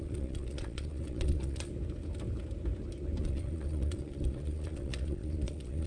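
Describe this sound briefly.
Steady, muffled low rumbling noise with faint scattered ticks across it, the background ambience layer of a subliminal audio track.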